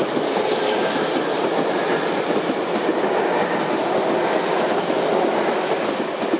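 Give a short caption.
Tobu 50070-series electric train pulling out of the station.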